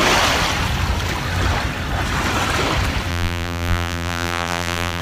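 Waves washing on a beach: a steady hiss of surf with a low rumble underneath, swelling briefly at the start.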